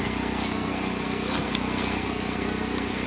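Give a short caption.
A steady low mechanical hum, like an engine idling.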